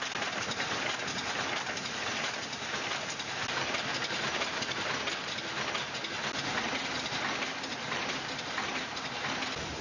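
Tinplate can-body forming and welding machine running at speed: a loud, dense, steady metallic clatter. Near the end it gives way to a smoother hiss with more low rumble.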